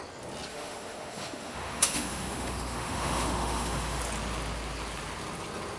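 Electric lawn tractor pushing a load of gravel with a front plow blade: its drive running, with gravel scraping and shifting ahead of the blade. The sound grows louder about one and a half seconds in as the blade bites into the pile, with one sharp click shortly after.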